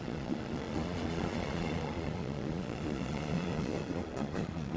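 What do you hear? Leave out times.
Red DB double-deck regional train rolling along the tracks.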